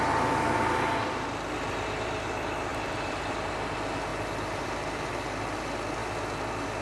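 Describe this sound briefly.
John Deere 8335R tractor running steadily, a low, even engine drone with a few held tones.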